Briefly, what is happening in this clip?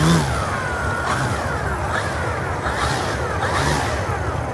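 Electric RC Cessna 182 model taxiing in close, its motor and propeller whirring.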